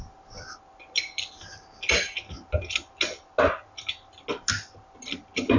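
Hydraulic trolley floor jack being pumped with its long handle to raise the CNC machine's gantry. It gives a string of irregular metallic clicks and clunks, about one or two a second, with more of them in the second half.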